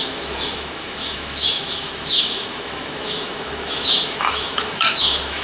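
A small bird chirping over and over, short high chirps every half second or so. Two sharp clicks come near the end.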